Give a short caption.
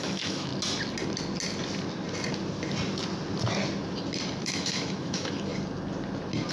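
A metal spoon clinking and scraping on a ceramic dinner plate of rice during a meal: a string of irregular sharp clicks.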